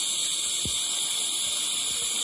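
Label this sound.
saliva ejector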